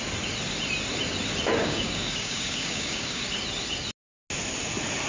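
Steady mechanical hiss of a plywood hot press line, with a quick run of faint high chirps through the middle and a short louder rush about one and a half seconds in and again near the end. The sound cuts out for a moment about three-quarters of the way through.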